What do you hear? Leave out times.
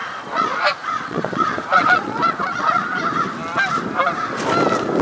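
A flock of geese honking, many calls overlapping without a break.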